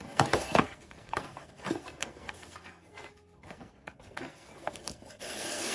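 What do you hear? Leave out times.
A cardboard box and its styrofoam packing being handled by hand: cardboard flaps and packaging rubbing and knocking.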